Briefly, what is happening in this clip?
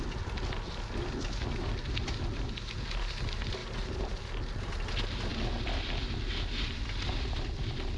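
Wind buffeting the microphone of a bicycle-mounted GoPro during a ride, over a steady rumble of tyres on the road, with frequent small clicks and rattles.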